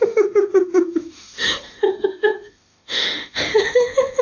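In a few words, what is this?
laughter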